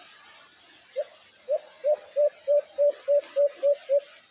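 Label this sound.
dove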